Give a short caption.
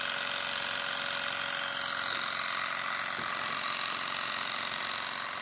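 Bohm HB14 twin-cylinder Stirling model engine running steadily: an even, fast mechanical clatter from its linkages and ball-bearing pivots.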